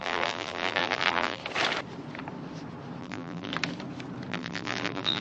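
Thick 6-mil plastic sheeting crinkling and crackling as it is handled. The crackling is heaviest for the first two seconds, then thins to scattered crackles.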